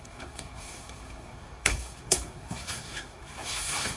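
Light handling noise: scattered sharp clicks and taps, the two loudest close together about two seconds in, over a low steady hum.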